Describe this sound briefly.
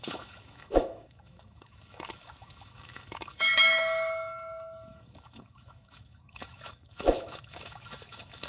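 Hands and a big catfish splashing and sloshing in shallow muddy water.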